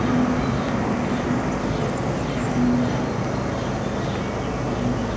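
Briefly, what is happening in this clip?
FS D.245 diesel shunting locomotive running with a steady low engine drone as it slowly moves a train of empty coaches.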